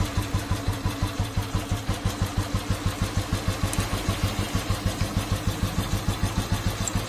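Old Royal Enfield Bullet's single-cylinder four-stroke engine idling steadily, about five firing pulses a second, while its contact-breaker ignition timing is being set by the sound of the firing.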